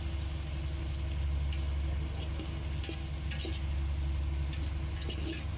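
Onions, green chillies and brinjal sizzling as they fry in oil in a steel pot, with a steel ladle stirring and scraping against the pot now and then. A steady low hum runs underneath.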